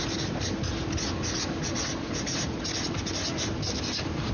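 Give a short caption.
Pen writing on lined notebook paper: faint, quick scratching strokes as words are written out in handwriting.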